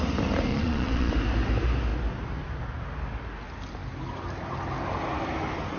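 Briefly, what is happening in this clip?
Road traffic.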